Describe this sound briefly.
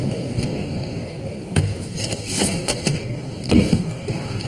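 Near quiet.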